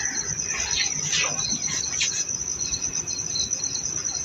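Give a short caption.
Crickets chirping steadily.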